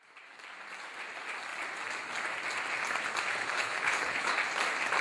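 Audience applauding steadily, fading in over the first second.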